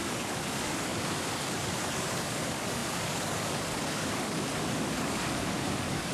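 Heavy ocean surf breaking and foaming over rocks, a loud, steady rush of water.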